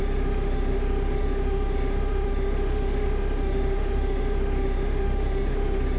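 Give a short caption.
Diesel engine and hydraulic drive of a truck-mounted concrete boom pump running at a steady idle, a constant hum with a few steady tones.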